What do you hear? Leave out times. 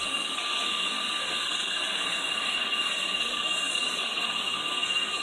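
Leonardo (Agusta) AW109SP helicopter's twin Pratt & Whitney PW207C turboshafts running on the ground with the rotors turning: a steady turbine whine with two high tones over rotor and exhaust noise, slowly getting louder.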